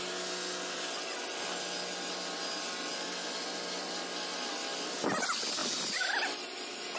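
Corded angle grinder with an abrasive disc running steadily against the aluminium barrel of a multi-piece wheel, scrubbing off the old bead sealant. About five seconds in come a few short, louder sounds that rise and fall in pitch.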